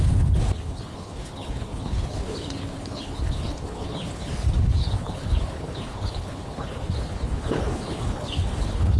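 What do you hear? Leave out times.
Small birds chirping repeatedly in short high notes, with a few soft thumps.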